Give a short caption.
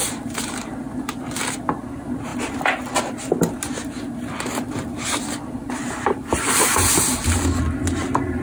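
Heavy painted paper of a concertina art journal rustling and crinkling as hands unfold and press its pages flat, with scattered soft rubs and clicks. A steady low hum runs underneath.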